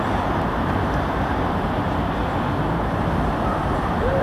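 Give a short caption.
Steady low rumble of trains approaching in the distance.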